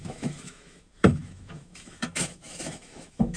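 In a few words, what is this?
digging tool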